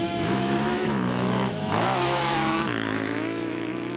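Two sport ATVs launching from a standing start in a drag race, engines revving hard and climbing in pitch through about three quick gear shifts. They then run at full throttle and grow a little fainter as they pull away.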